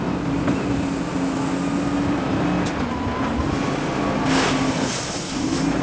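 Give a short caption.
Large wheel loader's diesel engine running under load, its revs rising and falling as it works the bucket, with a few short hissing bursts.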